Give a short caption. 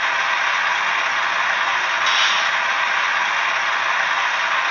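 A model locomotive's LokSound V4.0 sound decoder playing a GE ET44AC Tier 4 diesel engine running steadily in notch 3, heard through the model's small onboard speaker, with the air compressor running.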